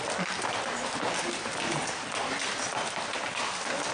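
Many people's shoes and heels clicking irregularly on the stage floor and risers as a group files into place, many steps overlapping, with low murmuring underneath.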